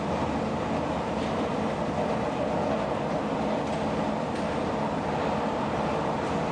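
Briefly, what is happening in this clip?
Station escalator running while carrying riders down: a steady mechanical hum and rumble from its drive and moving steps.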